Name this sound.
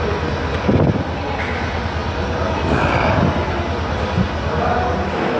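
voice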